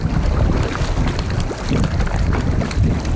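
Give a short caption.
Kayak paddling on a shallow river: the paddle blades dipping and splashing, over flowing water and a low rumble of wind on the microphone.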